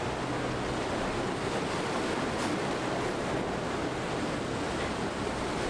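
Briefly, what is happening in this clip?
Fishing trawler's diesel engine running steadily under the rush of waves and churning water.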